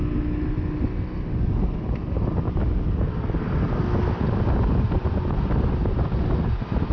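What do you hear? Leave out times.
Boat motor running at speed under way, with wind buffeting the microphone.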